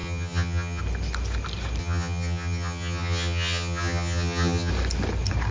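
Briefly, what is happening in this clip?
Baby macaque biting and chewing a slice of watermelon: many small, irregular clicks and bites, over a steady low hum.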